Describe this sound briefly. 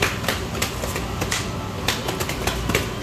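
A live wild sea bass thrashing and slapping against a wet floor.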